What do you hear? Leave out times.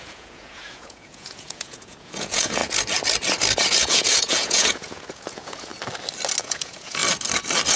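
Hand saw cutting through conifer branches, in several bouts of quick back-and-forth strokes with short pauses between them, as branches are cleared to open a path.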